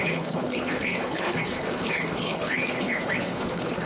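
Sugar glider licking and chewing an Oscar Mayer sausage, making faint wet clicks and smacks as it sucks out the juice. Short faint chirps come and go throughout, over a steady low hum.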